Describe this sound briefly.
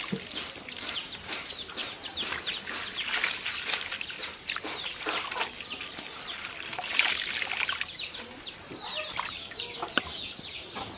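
Chickens clucking and chirping close by.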